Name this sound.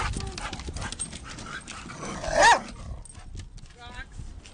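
dog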